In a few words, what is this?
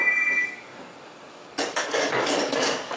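impact wrench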